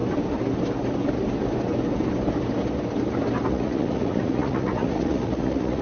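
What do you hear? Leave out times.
Steady hum and hiss of fish-room equipment, with a few faint splashes as a hand and net work in an aquarium tank.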